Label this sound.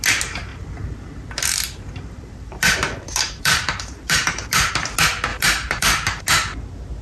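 ratchet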